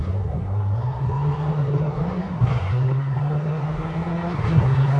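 Mitsubishi Lancer Evolution X rally car's turbocharged four-cylinder engine running hard as the car approaches on a gravel stage. The engine note rises about a second in, dips around three seconds, and grows louder near the end as the car comes closer.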